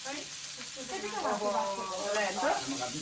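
Pork belly, mushrooms and prawns sizzling steadily on a tabletop barbecue griddle as they are turned with metal tongs. Voices chatter over it about a second in.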